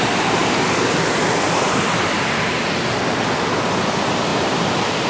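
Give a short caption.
Brownstone Falls, a tall waterfall dropping into a rocky gorge, rushing steadily.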